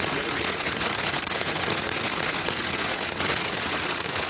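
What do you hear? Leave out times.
Weco Andromeda firework fountain hissing steadily as it sprays sparks, in phases.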